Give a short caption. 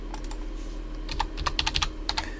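Computer keyboard keystrokes: scattered key clicks.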